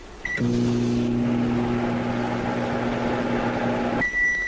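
Microwave oven keypad beeping twice as buttons are pressed, then the oven running with a steady hum for about three and a half seconds. The hum stops suddenly and one long beep follows, the end-of-cooking signal.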